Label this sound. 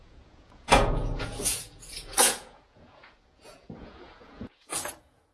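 door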